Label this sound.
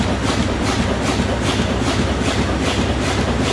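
pouch making machine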